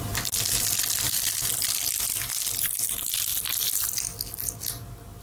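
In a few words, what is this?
slime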